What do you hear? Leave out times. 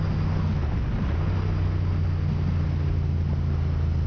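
Royal Enfield GT 650's 648 cc parallel-twin engine running hard under the rider.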